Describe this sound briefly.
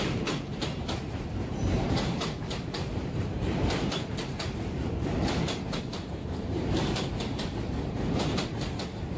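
A New York City Subway 4 train of R142 cars pulls out along an elevated steel structure with a continuous heavy rumble. Its wheels clatter over the rail joints in a rapid run of sharp clicks.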